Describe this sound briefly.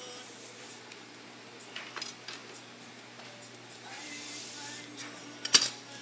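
Paper rustling and scissors being handled while paper is cut and wrapped around a thin wooden stick.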